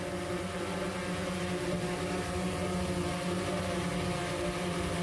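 Autel EVO II 8K quadcopter hovering in place: its propellers and motors give a steady hum made of several held tones over a rushing airflow noise.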